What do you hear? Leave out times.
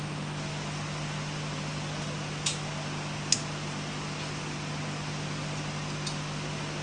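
Hot air rework gun blowing steadily onto a phone circuit board, a constant fan hum, heating the solder to free the SIM card slot. A few short clicks break in now and then.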